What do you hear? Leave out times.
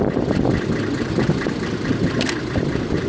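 Diesel engine of a Nanbu Jukan Railway KiHa 10 railbus idling steadily while the railcar stands still.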